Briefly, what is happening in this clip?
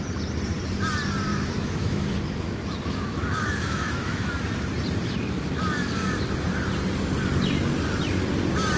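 Crows cawing repeatedly, short calls coming in twos and threes, over a steady low rumble.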